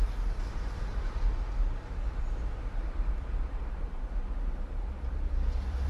all the mornings of the ... - jan 14 2013 mon
Maribor, Slovenia, 14 January 2013, 08:48